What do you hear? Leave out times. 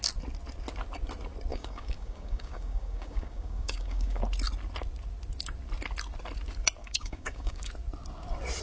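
Close-miked chewing and biting as a person eats sugar-dusted food, with many quick, sharp mouth clicks and smacks coming irregularly throughout.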